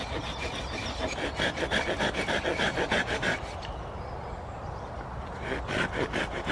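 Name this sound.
wood working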